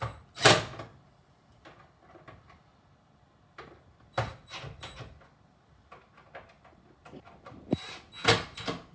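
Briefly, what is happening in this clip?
Knocks and clicks of a kitchen cabinet door on an integrated washing machine being handled while its hinge is adjusted.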